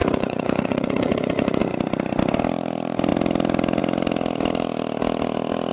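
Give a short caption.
Two-stroke chainsaw engine of a homemade ice kart running loudly.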